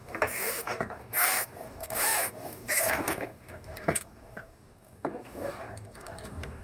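Braided faucet supply hoses rubbing and scraping against each other and against a washer as they are worked through it, in several short bursts of handling noise.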